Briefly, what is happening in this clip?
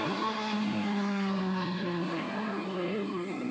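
C8 Corvette's 6.2 L LT2 V8 breathing through aftermarket headers and exhaust.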